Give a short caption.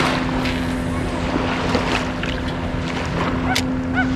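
Wind on the microphone and small waves lapping at the sandy shore, under a steady low drone from a motorboat engine out on the water.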